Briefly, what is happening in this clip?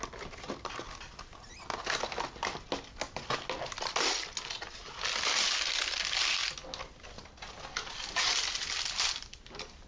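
Cardboard Lego box being opened and handled, with plastic bags of bricks crinkling and clicking as they are pulled out and set down.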